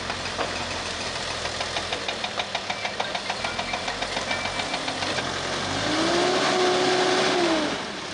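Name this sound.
backhoe loader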